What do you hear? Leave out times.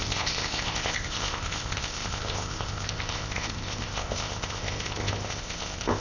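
Hot vegetable oil sizzling and crackling in a frying pan.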